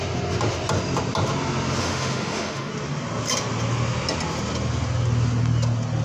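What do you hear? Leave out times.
Hands handling wiring and parts inside a cup sealer's metal frame: rubbing and scraping with scattered light clicks and knocks, over a low steady hum.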